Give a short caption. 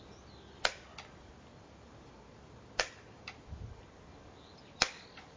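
Crosman M4-177 multi-pump air rifle being pumped.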